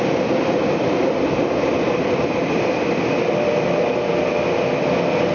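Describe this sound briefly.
Tokyo Metro 6000-series subway train heard from inside the car.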